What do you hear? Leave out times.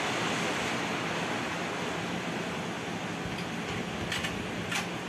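Steady rushing hiss of a passenger train carriage's air conditioning.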